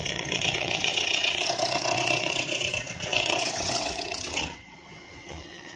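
Electric hand mixer running, its beaters churning thick pound cake batter in a bowl with a steady whir; the sound drops noticeably quieter about four and a half seconds in.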